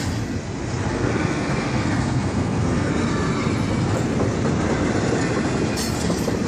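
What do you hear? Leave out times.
Norfolk Southern double-stack container train rolling past at close range: the steady rumble of the well cars' wheels on the rails, with a few brief sharp knocks.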